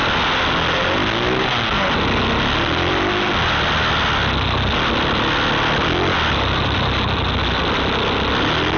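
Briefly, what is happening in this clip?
ATV engine running loud under way, its pitch rising and falling again and again as the throttle is opened and eased off. It is picked up by a microphone mounted right by the wheel and suspension, so there is dense rumble and noise under the engine.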